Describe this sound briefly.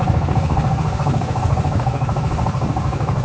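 Small wooden boat's engine running at a steady speed as the boat pushes along.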